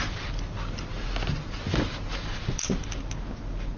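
Small clicks and rubbing from eyeglass parts handled in the fingers as a plastic temple tip is fitted back onto a metal temple arm, with one sharp click near three seconds in.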